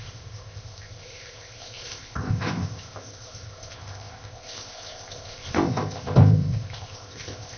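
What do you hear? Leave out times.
Handheld shower head spraying a steady stream of water over a wet dog in a bathtub, a continuous hiss and splatter of running water.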